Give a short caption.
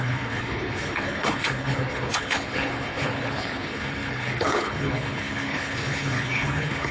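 Sharp clicks and knocks over a steady low hum.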